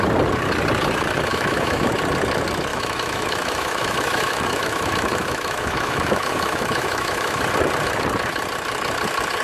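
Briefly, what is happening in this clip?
Mercedes-derived 2.9-litre turbodiesel in a 1991 Ford Explorer idling steadily and running fine.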